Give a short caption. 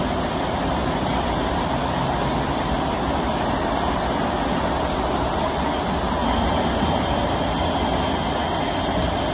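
Steady rushing noise of road traffic, even throughout.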